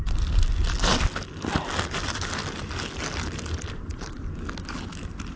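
A thin plastic bag crinkling as hands pull it out of a wet plastic food box and unwrap it. It is busiest over the first four seconds, then thins to a few scattered crackles.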